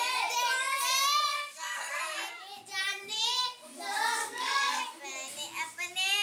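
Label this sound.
child singing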